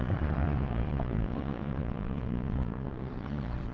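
Steady rumbling outdoor noise of road traffic mixed with wind on the microphone.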